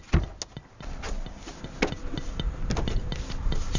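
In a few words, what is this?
wind noise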